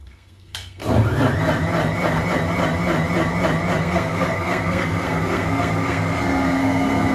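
A switch clicks, then an electric mixer grinder's motor starts about half a second in and runs at a steady high speed, blending in its steel jar.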